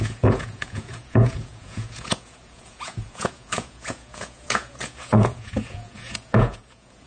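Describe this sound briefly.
A deck of cards being shuffled by hand: a quick run of soft card clicks and flicks, broken by several louder thumps and two brief pauses.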